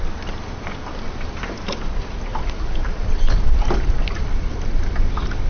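Wind buffeting the microphone as a low, uneven rumble, with scattered light clicks and taps over it.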